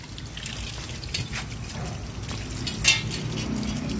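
Water trickling from a garden hose over metal trash tongs and onto concrete, with a few short clicks of the tools being handled.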